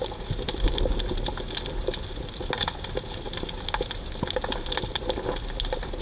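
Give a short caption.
Underwater reef ambience: a dense, irregular crackle of many sharp clicks, over a faint steady high whine.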